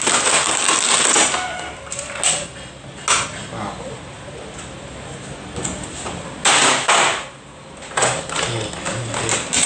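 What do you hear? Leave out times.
Clear plastic packaging crinkling and rustling while a 1/12 RC rock crawler is unwrapped and lifted from its box, with a few sharp knocks of handling.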